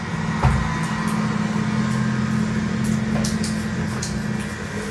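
A steady low mechanical hum, with a soft knock about half a second in and a few faint clicks around the middle.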